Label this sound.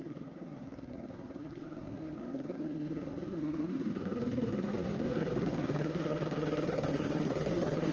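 snowmobile engine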